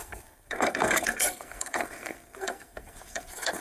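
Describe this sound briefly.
Metal latch and closer rod of a wooden field gate clicking and clanking as it is worked by hand.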